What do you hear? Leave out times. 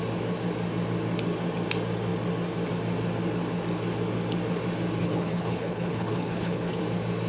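Steady low machine hum, with a few faint sharp ticks as a small screwdriver loosens the screws of a plastic wire connector.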